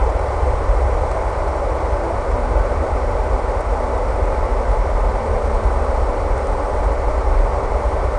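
Steady rumbling noise with no distinct tones, strongest in the low end and wavering in level.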